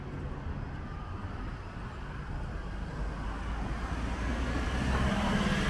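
City street traffic: a steady low vehicle rumble, with an engine growing louder near the end as a vehicle comes closer.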